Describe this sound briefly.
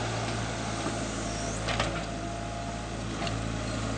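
Tata Hitachi EX70 excavator's diesel engine running steadily under work, with a low hum and a few short sharp knocks.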